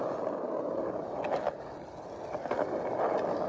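Skateboard wheels rolling over a concrete sidewalk: a steady rumble broken by a few sharp clacks as the wheels cross cracks and joints in the pavement.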